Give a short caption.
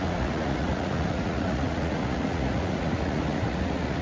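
Whitewater rapids of the Deschutes River.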